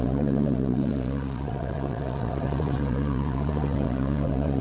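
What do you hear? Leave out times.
A boat's engine running with a steady low drone, under water rushing and splashing along the hull as the boat moves.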